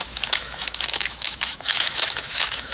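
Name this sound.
plastic packaging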